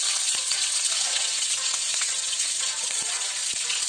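Garlic and sliced onion sizzling in hot oil in a wok: a steady hiss with scattered crackles and a few light clicks.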